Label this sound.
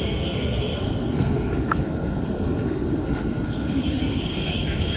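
insects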